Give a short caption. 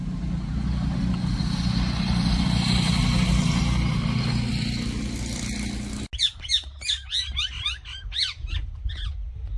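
A motor vehicle passes.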